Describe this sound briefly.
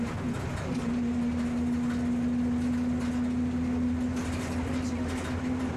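Volksbus 17-230 EOD bus's MWM 6.12 TCE six-cylinder turbo-diesel running under way, with ZF 6AS automated gearbox.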